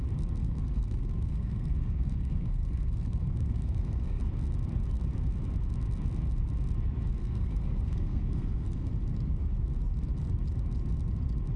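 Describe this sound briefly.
Italo Alstom AGV (ETR 575) high-speed train running at speed, heard from inside the passenger cabin as a steady, even low rumble.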